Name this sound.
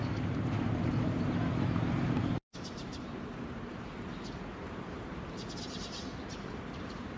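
ship engine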